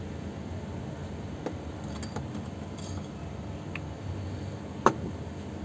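Light clicks and clinks from handling a plastic LED bulb body with a metal bayonet cap on a tabletop, the loudest a sharp knock about five seconds in, over a steady background hiss.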